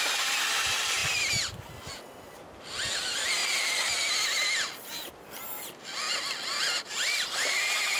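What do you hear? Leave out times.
RC scale bulldozer's electric drive motors and gearboxes whining, starting and stopping again and again, the pitch rising and falling as its speed changes.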